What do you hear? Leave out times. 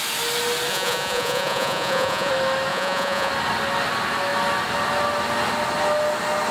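Diesel locomotive rolling past close by, getting louder, its engine tone rising slowly in pitch.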